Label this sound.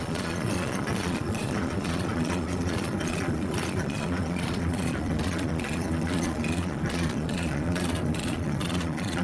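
manure spreader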